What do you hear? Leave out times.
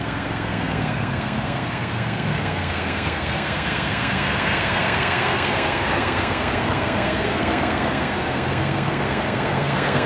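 Vintage mahogany runabout's engine running as the boat passes close at speed, with the rushing hiss of its bow wave and wake.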